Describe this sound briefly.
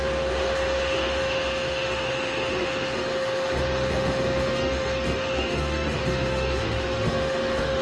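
Power tool spinning a polishing disc with a steady whine and hiss as a metal handle is pressed against it and polished.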